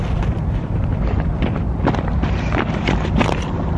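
Wind rumbling on the camera microphone by a lake shore, with a few short crunches of steps or movement on the stones around the middle and near the end.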